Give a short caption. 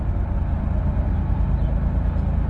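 Diesel freight train horn sounding as the CSX train approaches a grade crossing.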